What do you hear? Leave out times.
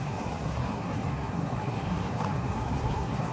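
Class 03 diesel shunter's Gardner 8L3 engine running with a steady low drone, growing gradually louder.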